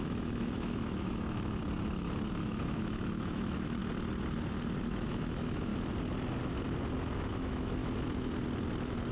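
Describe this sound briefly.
Briggs & Stratton four-stroke kart engine running hard at high revs, its pitch wavering slightly up and down without a break.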